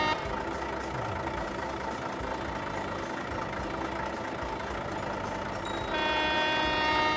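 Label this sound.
truck horn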